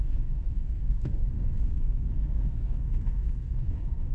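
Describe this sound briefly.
Vehicle driving slowly on a dirt road, heard from inside the cab: a steady low rumble of engine and tyres, with occasional small knocks and ticks from bumps in the track.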